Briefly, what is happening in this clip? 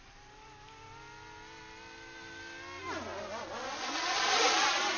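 DJI Mini 2 quadcopter on its standard folding propellers.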